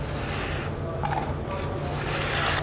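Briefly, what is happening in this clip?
Wooden hand float, a redwood board with a handle, rubbing and scraping over fresh wall plaster in circular passes, knocking off the high spots and smoothing the coat.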